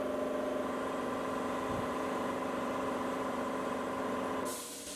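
Shop air compressor running steadily with a droning hum and a whine. It cuts off near the end after a short burst of hiss.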